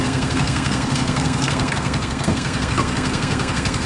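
Fire truck's diesel engine idling steadily, with a couple of faint light knocks in the middle.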